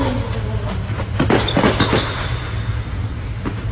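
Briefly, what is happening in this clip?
Tennis rally on an indoor court.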